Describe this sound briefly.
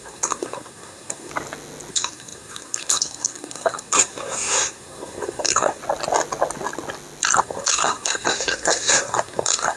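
Close-miked chewing and biting of chicken eaten by hand.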